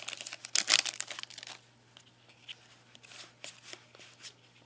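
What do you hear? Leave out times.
A foil trading-card pack wrapper being torn open and crinkled, with the cards inside clicking and rustling as they are handled.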